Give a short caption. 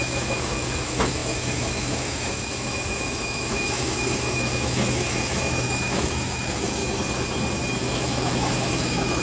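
Steady whine and hum of jet airliners on an airport apron, with constant high-pitched tones over a low drone.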